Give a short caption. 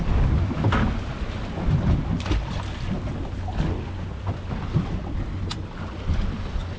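Wind buffeting the microphone and water washing against the hull of a drifting fishing boat on a choppy sea.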